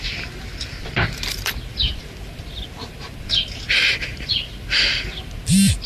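Wild birds chirping in short, high calls, with two sharp clicks about half a second in and a brief loud low sound near the end.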